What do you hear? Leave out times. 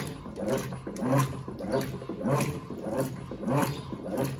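Electrolux Turbo AquaJet LTA15 direct-drive top-loading washing machine in its agitation cycle.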